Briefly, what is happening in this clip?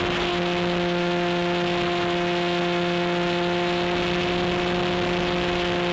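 RC airplane's motor and propeller heard at very close range, running at a steady high pitch over a steady hiss.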